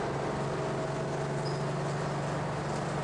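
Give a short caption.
Detroit Diesel 6V92TA two-stroke V6 diesel of an MCI Classic transit bus running under way, heard from inside the passenger cabin.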